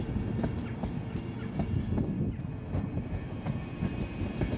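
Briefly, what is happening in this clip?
Passenger coaches of a departing express train rolling past, their wheels clicking over rail joints in a dense steady rhythm.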